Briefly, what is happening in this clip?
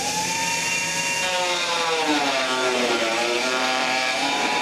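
Air-powered cut-off wheel cutting through a fiberglass seat base.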